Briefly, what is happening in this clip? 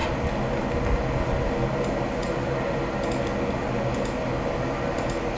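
Computer mouse clicking a few scattered times.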